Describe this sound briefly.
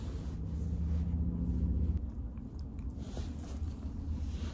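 A dog licking and snuffling right against the microphone, with a few short wet smacks, over a steady low rumble of the phone rubbing against the bedding.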